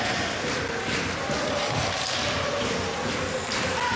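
Ice hockey arena sound during play: a steady crowd murmur, with skates scraping and sticks and puck tapping on the ice.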